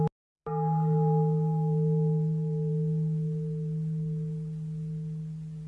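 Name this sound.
bell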